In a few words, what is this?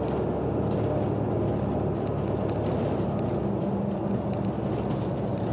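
bus engine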